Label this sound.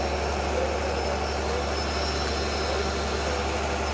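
crowd voices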